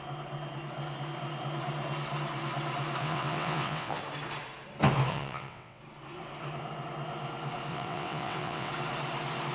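Chain-link wire mesh weaving machine running: a steady motor hum under a rhythmic mechanical clatter. About five seconds in there is a single loud clank, after which the running sound dips briefly and builds up again.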